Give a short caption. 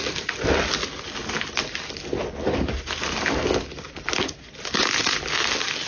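Hands crushing blocks of SPRI gym chalk mixed with purple Holi powder: irregular crunching and crumbling as the chunks are squeezed apart, with sharp snaps now and then as harder pieces break.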